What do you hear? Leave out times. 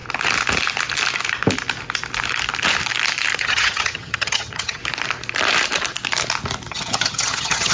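Thin plastic wrapping crinkling and crackling as hands tear it open and pull a clear plastic food tray out of it.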